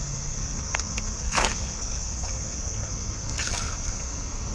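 Water splashing as a hooked smallmouth bass thrashes at the surface, with two sharper splashes about one and a half and three and a half seconds in, over a steady low rumble of moving water.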